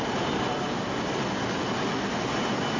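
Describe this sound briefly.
JR commuter electric train running past close alongside the platform, with a steady rumble and wheels clacking over the rail joints.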